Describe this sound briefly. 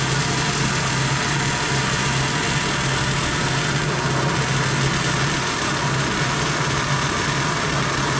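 Vertical metal-cutting bandsaw running with its blade cutting through sheet metal: a steady low motor hum under a continuous hiss from the cut.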